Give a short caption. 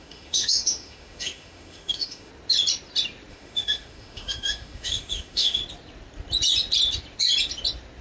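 Small birds chirping in many short, high calls throughout.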